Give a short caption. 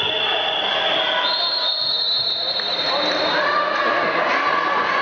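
A handball bouncing on the wooden floor of a sports hall, with players' voices, over a continuous whine that shifts pitch several times.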